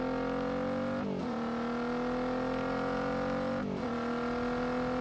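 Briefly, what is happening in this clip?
2019 Royal Enfield Continental GT 650's parallel-twin engine running through a Diablo full exhaust under acceleration.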